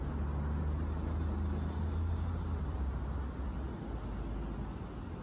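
Low, steady engine hum over traffic noise, the deep hum dropping away about four seconds in.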